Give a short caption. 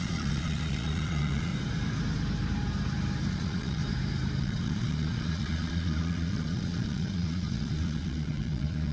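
Union Pacific diesel-electric freight locomotives working hard up a grade: a steady, deep engine drone, with the freight cars rolling past on the rails.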